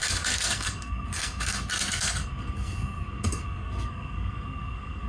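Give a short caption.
3x3 speedcube being turned quickly by hand.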